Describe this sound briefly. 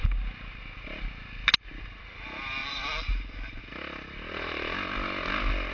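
Enduro motorcycle engine running on a rough forest trail, rising and falling with the throttle, with knocks and clatter from the bike over bumps.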